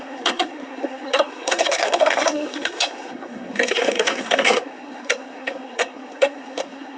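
Clear plastic storage boxes clicking and tapping as they are handled and set down on the counter, with paper towel rustling twice as it is pressed into a box, once about two seconds in and again around four seconds in. Bunches of grapes set into the box add soft knocks near the end.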